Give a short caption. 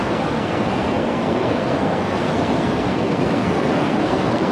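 Steady rushing of wind and breaking surf, swelling and easing slightly, with wind buffeting the microphone.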